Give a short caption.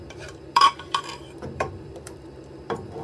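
Metal ladle scraping and knocking against cookware as soft cooked dal is scooped out of a pressure cooker into a nonstick pot. It comes as a few scattered clinks and scrapes.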